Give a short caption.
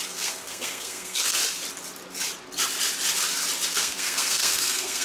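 Plastic wrapping crinkling and rustling in uneven bursts as a football helmet is unwrapped by hand.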